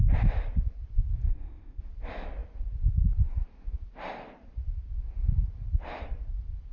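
A climber's heavy, laboured breathing during the K2 summit push, one loud breath about every two seconds. It is the sound of exertion at extreme altitude, over a low rumble on the microphone.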